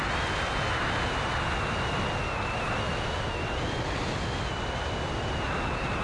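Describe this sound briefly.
Wind rushing over the microphone while moving fast downhill: a steady loud rumble, with a thin high whine that wavers slowly in pitch throughout.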